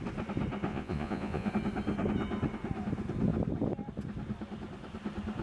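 Two-foot-gauge steam locomotive No. 11 running past with its train, a rapid run of exhaust chuffs from the stack mixed with the clatter of wheels on rail.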